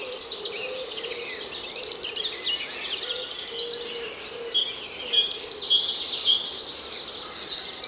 Prospect, Box, Corsham, UK - Dawn Chorus
Binaural recording of dawn chorus on a windless sunny morning. Using Zoom H5 recorder with Luhd PM-01 Binaural in-ear microphones.
April 2017